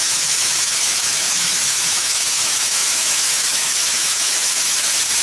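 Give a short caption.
Ship's water cannons spraying.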